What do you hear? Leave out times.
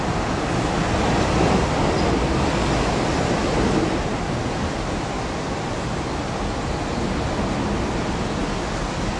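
Hydraulic demolition excavator working its crusher into the stainless-steel body of a double-deck E217 series Green car: a steady, noisy rumble of engine, hydraulics and tearing metal that swells louder several times.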